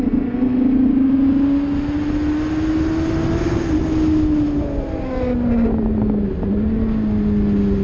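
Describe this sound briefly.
Motorcycle engine heard from an onboard camera on a track lap.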